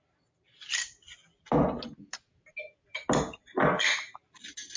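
Several sharp knocks and clinks of a metal measuring spoon against a stainless steel mixing bowl and a spice jar as cinnamon is measured into oats, with smaller clicks near the end.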